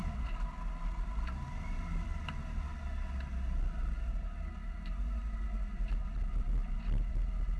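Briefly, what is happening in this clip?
Kawasaki Ninja 1000 inline-four with a Vance & Hines exhaust, heard on board while riding.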